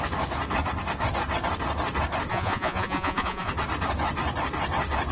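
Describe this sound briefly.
Handheld torch flame burning with a steady rushing hiss as it is swept up and down over a spinning tumbler, heating the freshly applied matte coat.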